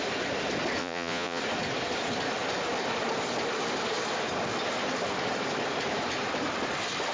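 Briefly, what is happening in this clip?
Steam-hauled passenger train of GWR Swithland Hall No. 6988 running along the line: a steady, loud rush of wheel-on-rail noise.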